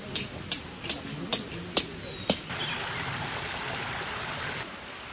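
A run of seven sharp knocks, about two a second, each with a brief ring. Then a change to a steady outdoor hiss with faint bird chirps.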